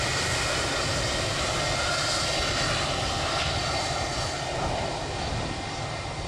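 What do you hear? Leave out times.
Jet airliner's engines passing close by.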